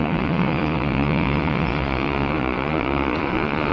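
Muddy rainwater runoff rushing steadily into a kerbside storm-drain inlet, a continuous even rush with a faint low hum underneath.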